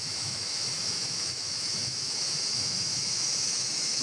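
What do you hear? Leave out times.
Insects droning steadily at a high pitch over a low hiss.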